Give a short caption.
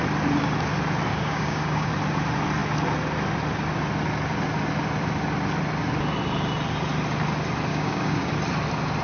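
Scania multi-axle coach's diesel engine running steadily at low speed as the coach manoeuvres to park.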